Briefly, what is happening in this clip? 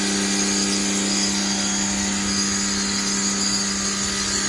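Total TGT11356 1800 W electric pressure washer running steadily at high pressure. Its motor and pump give a constant hum under the hiss of the water jet spraying onto glass solar panels.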